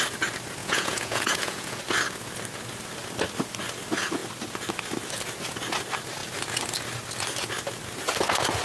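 Squirrel skin being pulled off the carcass by hand: faint, scattered tearing and crackling, with a short, louder run of crackles near the end.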